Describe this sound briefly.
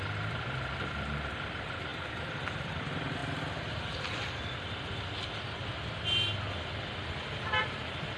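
Busy street traffic heard from a slow-moving vehicle.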